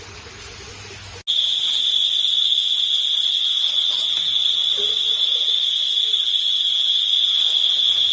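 Insect chorus: a steady, high-pitched buzz that starts abruptly about a second in.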